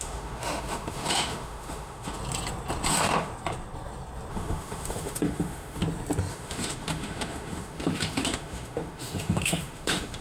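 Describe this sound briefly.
A red squirrel's claws clicking and scrabbling on a plastic tub and a windowsill as it climbs about and handles a nut. The light clicks, taps and scrapes come irregularly.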